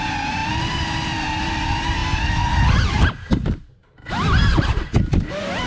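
Motors and propellers of a GEPRC Cinelog35 FPV cinewhoop whining, the pitch wavering with the throttle. About three seconds in the throttle is chopped: the whine breaks up and nearly stops for about a second, then spools back up with rising pitch and quick throttle blips.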